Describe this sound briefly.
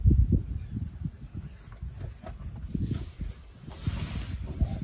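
Insects chirring: one continuous high-pitched trill, with irregular low rumbles underneath through much of it.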